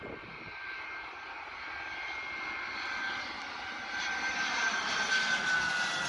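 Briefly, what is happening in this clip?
Airbus A319-111 jet airliner on final approach, its CFM56 turbofans whining and rumbling as it draws closer.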